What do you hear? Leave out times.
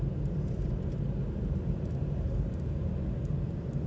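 Steady road and engine rumble inside a moving car's cabin, deep and even with no breaks.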